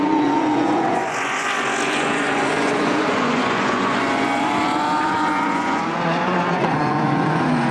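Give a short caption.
Race car engines lapping a circuit, led by a Renault Mégane Trophy's V6. Several engine notes overlap, climbing in pitch under acceleration and dropping off on lifts and downshifts, over and over as the cars pass.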